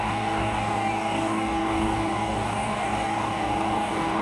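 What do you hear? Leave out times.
Variable-speed Bridgeport Series 1 milling machine switched on with a click.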